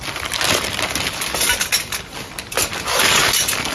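Clear plastic film wrapping crinkling and rustling in irregular bursts as it is pulled and handled to unwrap a packaged rack.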